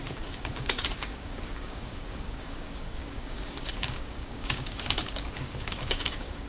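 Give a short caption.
Computer keyboard typing in several short runs of keystrokes with pauses between, over a steady low background hum.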